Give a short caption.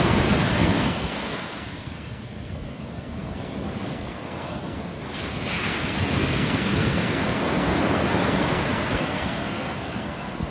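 Ocean surf breaking on a sandy beach.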